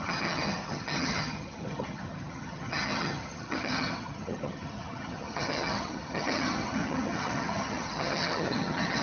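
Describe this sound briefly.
Norfolk Southern autorack freight train rolling past, steel wheels clacking over the rail joints in a long run of knocks under a steady rumble.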